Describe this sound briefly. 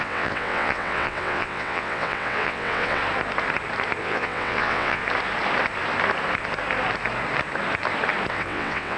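A hall full of audience and performers clapping: dense, steady applause that keeps up without a break.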